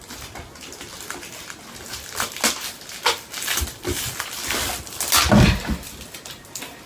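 Plastic packaging crinkling and rustling as it is handled and pulled open, with a sharp knock on the table about five seconds in.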